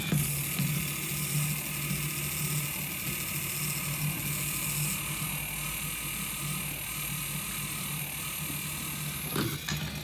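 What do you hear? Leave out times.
DFRobot Maqueen robot car's small geared DC drive motors running steadily as the car drives across a wooden floor; they start abruptly.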